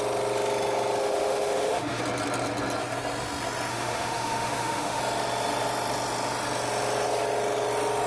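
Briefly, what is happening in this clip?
Drill press running a buffing wheel against a resonator guitar body, buffing the finish with polishing compound.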